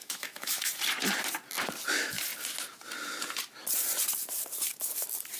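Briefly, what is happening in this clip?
Handling noise: irregular rustling, crinkling and rubbing with many scattered sharp clicks, from something moving against the phone's microphone.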